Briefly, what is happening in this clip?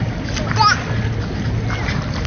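Water splashing as a small child wades through shallow pool water.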